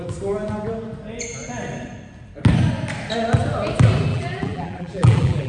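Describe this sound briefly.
A volleyball being struck by hands and arms in a rally, a series of about seven sharp slaps echoing in a large gymnasium.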